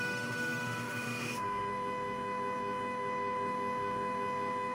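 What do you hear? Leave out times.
Ridgid 6-inch benchtop jointer running, a steady hum with a high whine above it, while a clamped ash board is fed along the bed to joint its edge square to the face.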